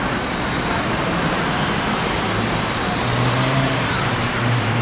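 City street traffic noise, with a motor vehicle's engine hum coming in about halfway through and growing louder near the end as it runs close by.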